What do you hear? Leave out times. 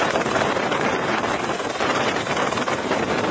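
Light helicopter hovering close by: steady loud rotor and turbine noise, with heavy wind buffeting on the microphone.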